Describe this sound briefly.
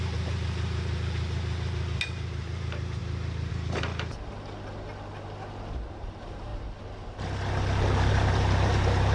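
Narrowboat engine running steadily while water gushes through the lock gate paddles into the chamber. Further in, the engine note changes and gets louder as the boat moves on along the canal.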